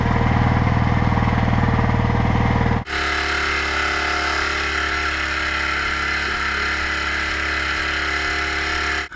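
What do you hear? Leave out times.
Homemade boat kicker motor, a small air-cooled lawn-mower-type engine, running steadily under load and pushing a loaded pontoon boat.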